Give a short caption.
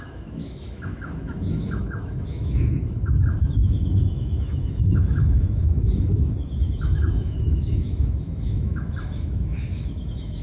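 Rolling thunder from a nearby storm.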